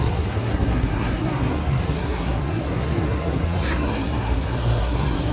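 Steady low rumble of outdoor city background noise, with a faint brief high-pitched sound about three and a half seconds in.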